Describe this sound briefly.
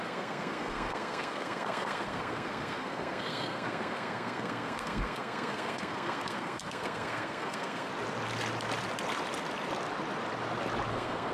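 Shallow stream running over rocks and gravel, a steady rush of water, with now and then a brief click or knock.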